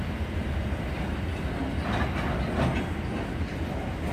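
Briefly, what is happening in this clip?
Freight train of container wagons passing: a steady low rumble of wagons and wheels on the rails, with a few sharper clacks scattered through it.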